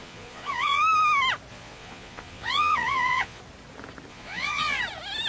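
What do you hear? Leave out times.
Newborn kittens mewing: a run of short, high cries, each rising and falling in pitch, coming one after another.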